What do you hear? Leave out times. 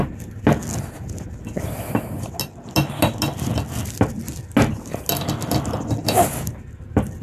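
Irregular metal clinks, clicks and scrapes of a wrench and socket turning the half-inch bolts on the cover plate of a Watts 009 reduced-pressure backflow preventer, with tool and bolts knocking against the valve body.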